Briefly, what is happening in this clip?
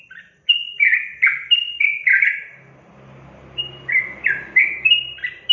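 Yellow-vented bulbul (trucukan) singing.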